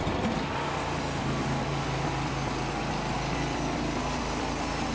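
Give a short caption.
Gas engine of a LumberMate 2000 portable band sawmill running under load as its band blade cuts lengthwise through a white oak log. The engine note shifts a few times as the load changes.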